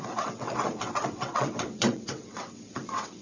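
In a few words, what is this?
ladle stirring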